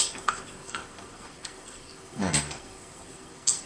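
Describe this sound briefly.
Close-up mouth sounds of eating chicken wings.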